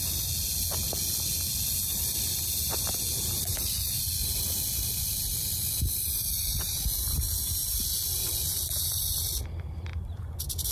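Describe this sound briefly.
Rattlesnake rattling its tail: a steady high buzz.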